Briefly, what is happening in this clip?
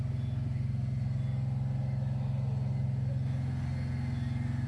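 A fishing boat's engine running steadily: an even, low drone that holds the same pitch and level throughout.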